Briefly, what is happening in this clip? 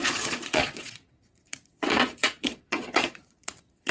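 Cooled, hardened peanut brittle being snapped into pieces by hand: sharp cracks and crunching.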